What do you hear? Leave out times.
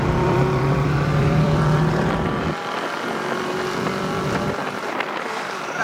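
Rally car's engine heard from inside the cabin while driving in traffic, running with rises and falls in pitch.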